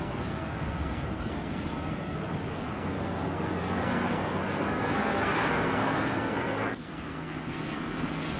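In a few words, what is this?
backup alarm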